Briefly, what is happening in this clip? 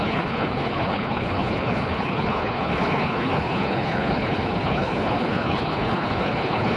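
Heavy Pacific surf breaking and washing over rocks, a steady, unbroken rush of water, heard through tape over the microphone, which leaves it dull with little hiss at the top.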